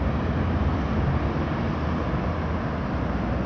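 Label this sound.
outdoor noise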